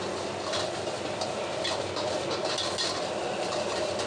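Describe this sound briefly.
Shrimp fried rice sizzling in a wok while a metal ladle scrapes and knocks against the wok.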